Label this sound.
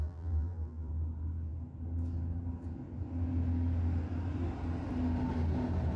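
vehicle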